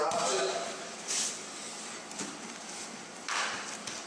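Two grapplers shifting their bodies on a foam training mat, with a short exhaled breath a little over a second in and a single sharp slap about three and a half seconds in, the loudest sound.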